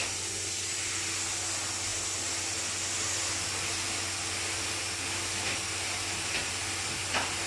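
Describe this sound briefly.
Spray foam gun spraying insulation foam onto a ceiling between the rafters: a steady hiss with a low, even hum underneath.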